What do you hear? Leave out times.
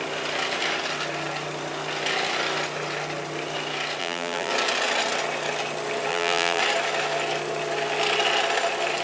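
Drill press running with a homemade oscillating spindle mechanism driven by polyurethane round belting, rattling steadily.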